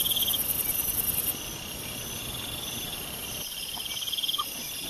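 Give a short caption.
Night insects chirping in a steady, evenly repeating pattern.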